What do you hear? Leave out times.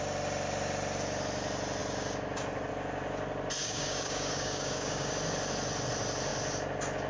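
Pneumatic screen-printing machine for plastic bags cycling.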